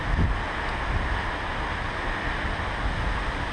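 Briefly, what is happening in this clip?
Wind buffeting the microphone of a camera riding on a moving bicycle: a loud, gusty low rumble that rises and falls throughout, with a steady hiss of tyres rolling on asphalt beneath it.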